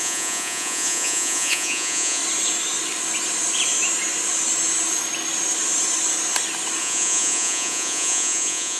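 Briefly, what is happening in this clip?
Steady, high-pitched chorus of tropical forest insects with a low steady drone beneath it, and a few short bird chirps.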